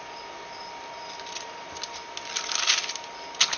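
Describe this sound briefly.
Paper rustling and crinkling as torn book pages are smoothed down by hand and gone over with a paintbrush.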